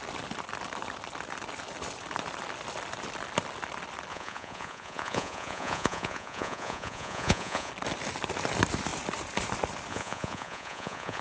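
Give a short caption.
Plastic bag and nylon camping gear rustling and crinkling as someone moves about inside a tent.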